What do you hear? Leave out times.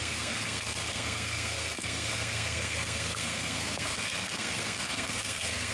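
Floodwater runoff rushing steadily, with a few faint clicks scattered through it.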